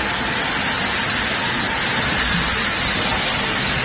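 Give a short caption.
Steady, even rushing hiss with no clear tones or knocks, like background fan or air noise in a workshop.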